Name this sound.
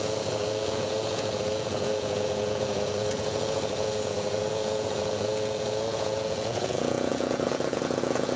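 motorcycle engine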